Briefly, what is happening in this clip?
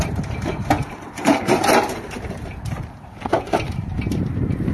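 Loaded metal wheelbarrow rolling over rough dirt ground, its wheel rumbling steadily.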